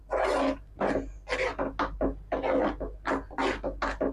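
A spoon stirring thick garlic chutney paste in a non-stick frying pan, scraping and rubbing against the pan in quick, uneven strokes, about two or three a second.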